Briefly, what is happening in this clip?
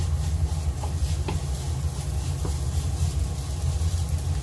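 Fried rice sizzling in a frying pan as it is stirred with a wooden spatula, with scattered clicks of the spatula on the pan and a steady low hum underneath. One sharp knock.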